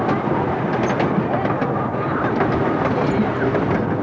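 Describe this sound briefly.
Miniature park train running, its open passenger car rolling along with a steady rumble and irregular clicks and clatter from the wheels on the track.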